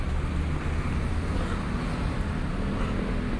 Walking on the road, Environmental sounds, Construction noise, Motorcycle sound, Traffic Sound, Binaural recordings, Zoom H4n+ Soundman OKM II
Taipei City, Taiwan, February 2014